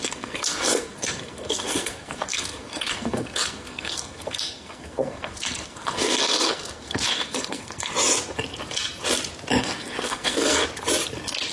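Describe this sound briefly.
A person biting and chewing glazed braised meat, with irregular wet mouth clicks and crunchy bites and a few louder bites scattered through.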